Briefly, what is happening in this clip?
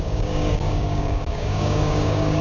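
Supercharged Yamaha YXZ1000R side-by-side's three-cylinder engine under way, revving up and dropping back again and again as it shifts through the gears.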